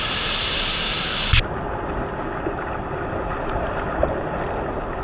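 Rushing whitewater heard up close from a board riding a river chute. About a second and a half in a sharp click, after which the water sounds duller, with a few small knocks and bumps.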